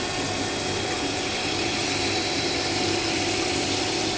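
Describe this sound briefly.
A glass CNC milling machine's spindle runs as its tool grinds a thick glass workpiece under a coolant water spray.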